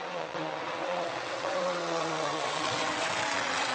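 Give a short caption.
Ford Fiesta WRC rally car's 1.6-litre turbocharged four-cylinder engine driving past and away at speed.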